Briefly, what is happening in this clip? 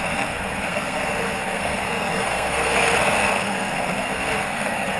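An ATV's engine running steadily as the quad travels along a dirt road, under a constant rushing noise of wind and road.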